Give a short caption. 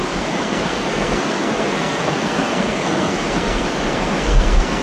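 A creek rushing over a shallow riffle: a steady wash of running water.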